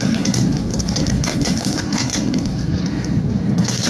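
Irregular light clicks and taps of trading cards being handled, in small clusters, over a steady low room hum.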